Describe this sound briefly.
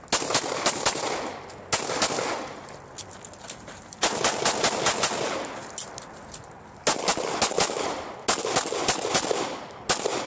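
Rapid pistol fire in a competition stage run.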